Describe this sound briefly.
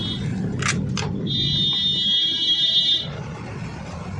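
Metal clicks and clinks of a T-handle wrench working the bolts of a Honda scooter's belt cover.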